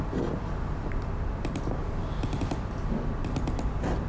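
Computer keys clicking in three short quick bursts, about a second apart, over a low steady background hum.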